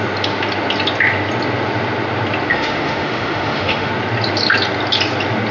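Water from a plastic bottle trickling and dripping onto a phone's glass screen and into a plastic tub. It is faint, with scattered separate drips and small splashes, the clearest about a second in and again near five seconds.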